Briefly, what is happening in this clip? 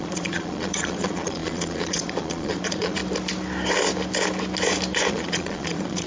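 Close-up eating sounds: chewing with many short wet mouth clicks and smacks, some of them crunchy, over a faint steady low hum.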